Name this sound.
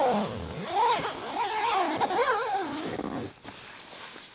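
howl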